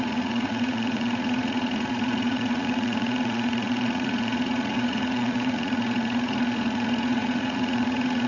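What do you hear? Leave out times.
Sears 'Tower' film projector running with a steady mechanical hum of motor and fan, its pitch unchanging.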